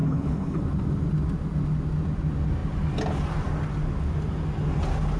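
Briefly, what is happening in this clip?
Car engine and tyres on a wet road, a steady low drone heard from inside the cabin.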